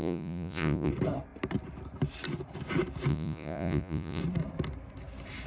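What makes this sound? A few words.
knocks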